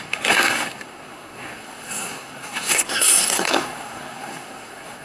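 Small metal tool and part handling: a quick cluster of sharp clicks about half a second in, then a second run of clinks and clatter with a bright metallic ring from about two to nearly four seconds in.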